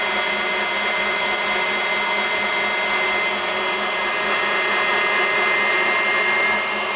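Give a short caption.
KitchenAid Heavy Duty K5SS stand mixer running unloaded, its wire whip spinning in an empty stainless bowl: a steady motor whine with gear hum.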